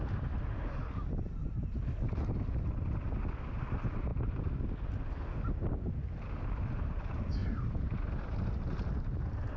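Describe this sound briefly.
Heavy wind buffeting the microphone of a mountain bike descending a dirt downhill trail at speed, with tyre noise on the dirt and an occasional knock as the bike goes over bumps.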